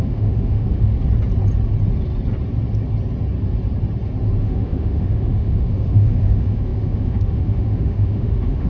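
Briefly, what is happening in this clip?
Cabin ride noise of a Toyota HiAce minibus under way: a steady low rumble from its diesel engine and tyres on the road, with faint rattles and clicks.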